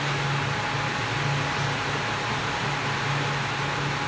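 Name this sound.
background noise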